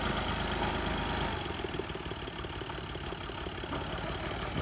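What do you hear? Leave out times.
Farm tractor's diesel engine running under load as the tractor works its way through soft sand.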